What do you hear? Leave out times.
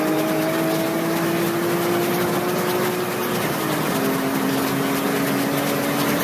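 BMW E46 M3's straight-six engine at full throttle on track.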